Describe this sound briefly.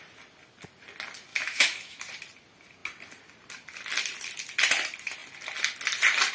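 Foil trading-card packet crinkling in irregular crackly bursts as it is torn open and the cards are pulled out.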